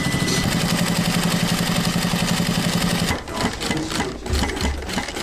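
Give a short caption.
Industrial sewing machine stitching along the edge of a leather cover in a fast, even rhythm.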